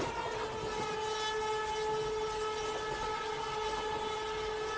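Indian Railways locomotive horn sounding one long, steady blast over the running noise of the moving train.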